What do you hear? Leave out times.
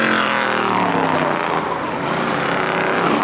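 Hobby stock race car engines running at speed around an oval track.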